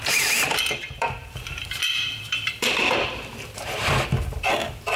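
Plastic headlight parts knocking and clinking as the turn signal housing is unscrewed and handled, with short whirs from a cordless screwdriver.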